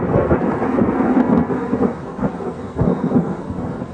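Thunder: a sudden loud clap with crackling that breaks into a deep rumble, loudest about one and a half seconds in, then slowly fading.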